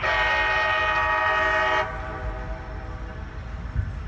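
Air horn of CSX SD40-3 locomotive No. 4289 sounding one steady blast of just under two seconds, starting just after the opening and cutting off sharply. A low rumble from the train runs underneath.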